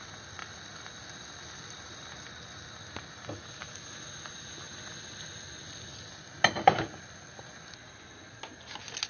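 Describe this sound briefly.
Thin pancake batter sizzling in a hot oiled frying pan, a steady hiss.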